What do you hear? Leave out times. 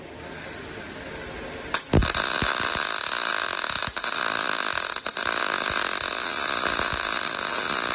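MIG welder arc crackling as a seam is laid on a car chassis rail.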